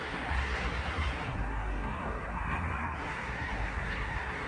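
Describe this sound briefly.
Eurocopter EC135 helicopter engines running during start-up: a steady rush of turbine noise with a faint high whine. Low gusts of wind buffet the microphone now and then.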